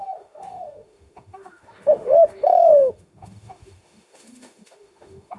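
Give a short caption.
Spotted dove cooing over and over in its repeated phrase: low coo notes.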